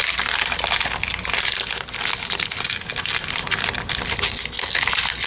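A foil Pokémon booster pack wrapper being torn open by hand, crinkling and crackling as it is picked at and pulled apart.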